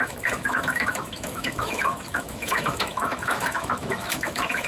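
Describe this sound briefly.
Wet squelching and dripping as crushed tomatoes are pressed and rubbed by hand through a wooden-framed mesh sieve, juice falling into a metal basin: the pulp being strained from skins and seeds for tomato paste. Irregular short squishes throughout.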